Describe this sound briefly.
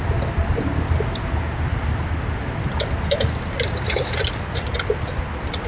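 Backyard outdoor sound.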